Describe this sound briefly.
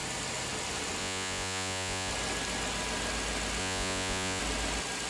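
Newly installed Chevy 5.3-liter V8 idling steadily on its first run after an engine swap.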